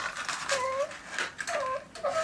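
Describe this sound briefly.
Japanese raccoon dog pups whimpering, giving short high chirping calls that rise and fall, in several bouts. Scattered clicks and knocks come in between the calls.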